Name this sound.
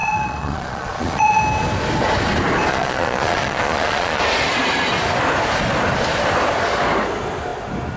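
level crossing bell and train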